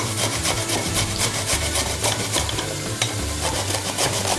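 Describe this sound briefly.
Carrot being grated on a handheld metal grater: a run of repeated rasping strokes of the root against the grater's teeth.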